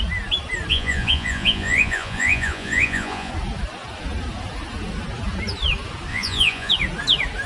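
Small songbirds calling in woodland: a quick run of short chirps, then after a pause a series of down-slurred notes, over a low rumble.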